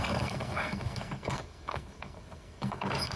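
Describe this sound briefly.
Hand-cranked plastic circular knitting machine running, its needles and carriage making a rapid clatter of clicks while knitting rounds.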